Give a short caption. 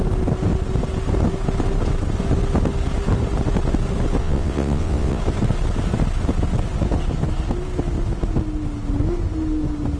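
Porsche sports car engine heard from inside the cabin under hard acceleration.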